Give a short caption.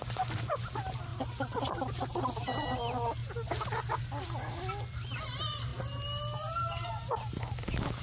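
Flock of chickens clucking and calling, many short calls scattered throughout.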